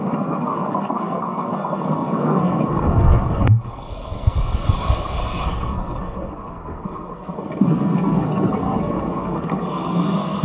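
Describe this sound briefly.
Scuba diver breathing through a regulator underwater.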